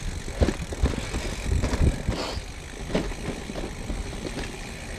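Gravel bike rolling along a dirt forest trail: steady tyre noise with scattered knocks from bumps in the path.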